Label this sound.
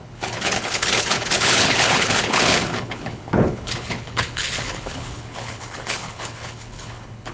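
paper bag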